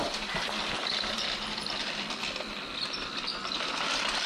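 Battery-powered Trackmaster toy engine (Boco) running along plastic track, quiet and steady with small clicks, after a thump at the start.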